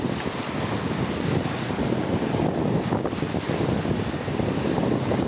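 Small waves breaking and washing up a sandy beach, with steady wind buffeting the microphone.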